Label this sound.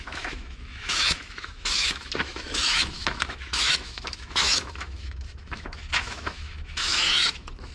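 paper cutting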